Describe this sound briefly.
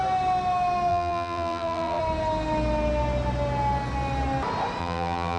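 Japanese fire engine sirens wailing.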